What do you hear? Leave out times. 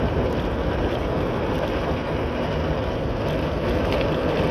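Motorcycle running steadily at riding speed, its engine and road noise mixed with wind buffeting the microphone.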